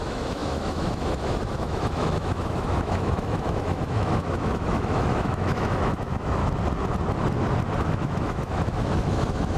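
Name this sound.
e-bike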